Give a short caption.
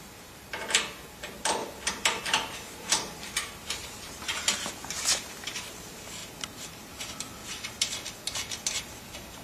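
Metal cable connectors clicking and rattling as they are pushed onto and screwed onto sockets on the rear panel of a laser welding machine.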